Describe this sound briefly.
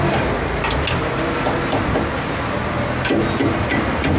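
Scattered light clicks and knocks of metal parts being handled on the compressor casing.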